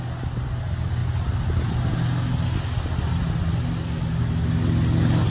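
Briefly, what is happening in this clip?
B-25 Mitchell's twin 14-cylinder radial engines running at high power, growing steadily louder as the bomber comes down the runway toward the listener.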